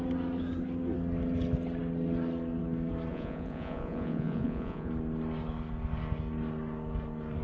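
A steady engine drone holding one pitch, with wind rumbling on the microphone underneath.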